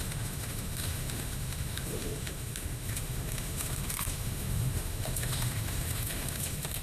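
Wood fire crackling quietly, with scattered irregular pops and snaps.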